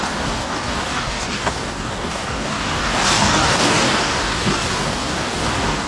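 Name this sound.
ocean waves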